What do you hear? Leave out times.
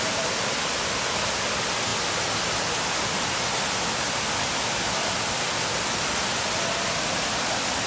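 Waterfall pouring over rock into a pool: a steady, loud rush of white water, mostly hiss with little low rumble.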